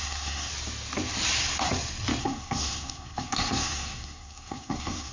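Steel spoon stirring cooked moong dal in a stainless steel pan of hot ghee, with irregular clinks and scrapes against the pan, the sharpest about one and a half seconds in and again about three seconds in. Ghee sizzles at first and fades.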